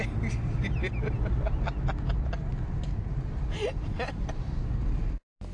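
Low, steady rumble of a car driving, heard from inside the cabin, with faint voices over it. The sound cuts out completely for a moment about five and a half seconds in, and laughter follows.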